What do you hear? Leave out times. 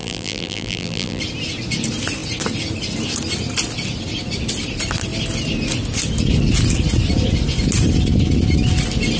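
Outdoor ambience of birds chirping, with scattered short high chirps over a steady high background hum.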